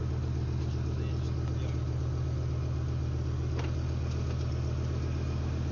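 BMW M5 E60's V10 engine idling steadily, with no revving.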